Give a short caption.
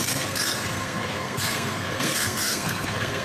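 Automatic sliding gate opener's electric motor running with a steady whine as it drives the metal gate along its track.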